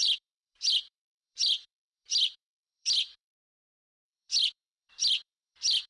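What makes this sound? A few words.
sparrow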